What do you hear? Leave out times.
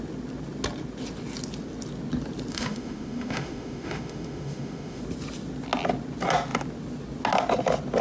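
Plastic food containers and konjac jelly being handled on a wooden cutting board: scattered small clicks and taps.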